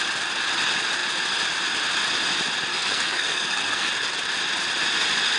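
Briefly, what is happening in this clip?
Ground fountain firework spraying.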